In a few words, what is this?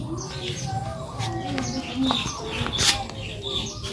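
bird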